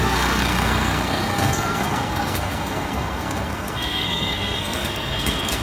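Busy city street traffic: a steady rumble of engines and road noise. About three and a half seconds in, a high-pitched horn sounds and is held for about two and a half seconds.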